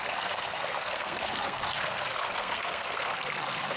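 River water rushing steadily through a homemade gold sluice box, flowing over its riffles.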